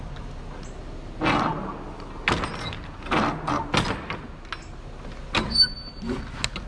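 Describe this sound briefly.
Metal clanks and rattles of a semi-trailer's rear swing door and its latch handles and lock rods being handled.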